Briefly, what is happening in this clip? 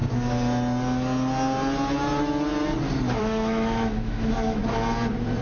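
1982 Mazda RX-7's 13B rotary engine at racing speed, heard from inside the stripped-out cabin.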